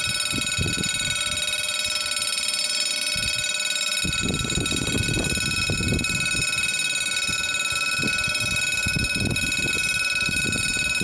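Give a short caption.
Level crossing warning bells ringing steadily, warning that a train is approaching.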